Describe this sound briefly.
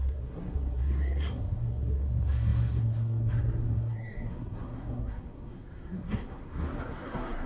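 Close-up sounds of two people kissing and embracing.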